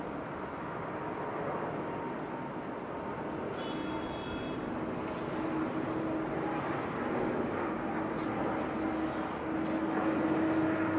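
Twin Rolls-Royce Trent XWB turbofans of a Japan Airlines Airbus A350-900 running at takeoff thrust, a steady jet-engine noise that grows louder as the airliner rolls, lifts off and climbs. A steady hum comes in about halfway through.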